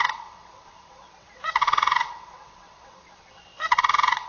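Sandhill crane calls: three loud, rattling, rolling calls about two seconds apart, each lasting about half a second.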